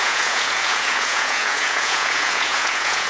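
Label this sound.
audience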